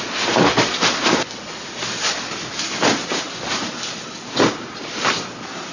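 Fabric rustling and swishing as pillows are worked into pillow shams, with a few soft thumps as the pillows are handled and set down.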